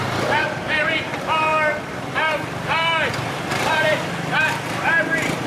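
A loud, high-pitched voice shouting in short phrases that rise and fall, one after another, over the low hum of motor scooter engines.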